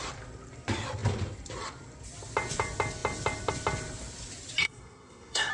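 A metal spoon stirring in a cooking pot, tapping against its side in a quick run of ringing clinks about six times a second, among other utensil-and-pot clatter. A sharp click follows, and a ringing clank comes near the end.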